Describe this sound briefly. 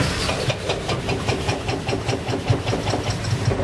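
Tobacco packing machine running, with rapid steady mechanical clicking.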